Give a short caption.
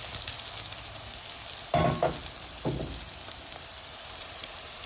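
Dumplings sizzling in oil in a stainless steel pan as their bottoms brown, before they are steamed. A steady crackling hiss is broken by a few sharp knocks.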